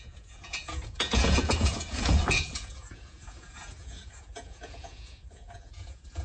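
Sheet-metal burner head and small metal parts of a patio heater being handled and fitted: irregular clinks, rattles and scraping of metal, loudest in a cluster about one and a half to two and a half seconds in.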